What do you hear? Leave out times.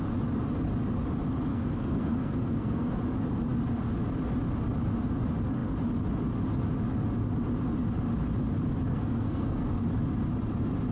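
Car driving at a steady speed: a constant drone of engine and road noise with a steady low hum.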